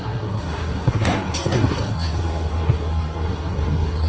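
KONE-modernized bottom-drive traction elevator car travelling upward, heard from inside the cab: a steady low hum of the ride, with a few light clicks and rattles between about one and two and a half seconds in.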